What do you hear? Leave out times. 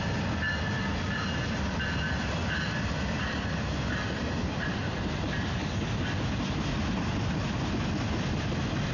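Intermodal freight train rolling past, its flatcars carrying highway trailers and containers: a steady rumble and clatter of wheels over the rail.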